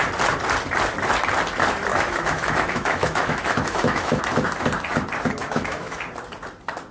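Audience applauding: dense clapping from many hands that thins out and fades away near the end.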